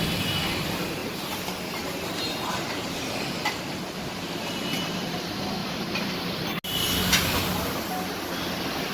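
Steady background din with voices faintly in it. The sound drops out for an instant about six and a half seconds in.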